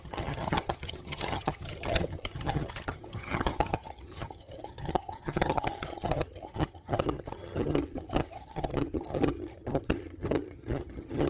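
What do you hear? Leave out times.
Close-miked biting and crunching of hard frozen ice: a chunk is bitten off and chewed, giving a continuous, irregular crackle of shattering ice in the mouth.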